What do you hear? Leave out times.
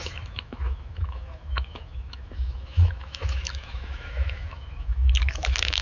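A person chewing and crunching food close to the microphone.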